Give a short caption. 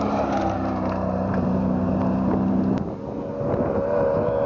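A GAZ rally truck's engine running hard at speed on a gravel stage, its note steady and loud.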